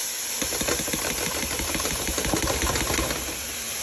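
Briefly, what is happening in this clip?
Dry toasted alphabet pasta pouring into a sizzling frying pan: a fast patter of tiny clicks over the hiss of the pan.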